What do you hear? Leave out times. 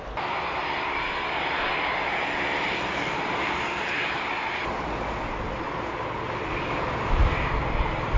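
Eurofighter Typhoon's twin Eurojet EJ200 turbofans at takeoff power, a loud steady jet noise as the fighters roll down the runway and lift off.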